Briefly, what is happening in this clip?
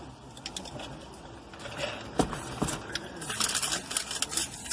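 Food wrapper being handled, crinkled and torn.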